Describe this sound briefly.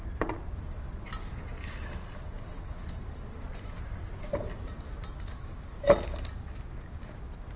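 Onions and a small stainless steel bowl handled by a toddler, with a cardboard box.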